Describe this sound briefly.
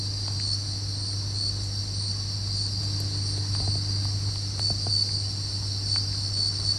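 Crickets chirping steadily in a continuous high-pitched chorus, over a low steady hum.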